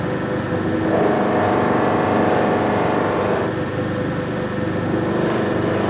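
Slow-speed bench grinder with a buffing wheel running with a steady motor hum. About a second in, and again past the five-second mark, the sound grows louder and fuller as a black lacquered guitar body is pressed against the wheel to buff it to a gloss.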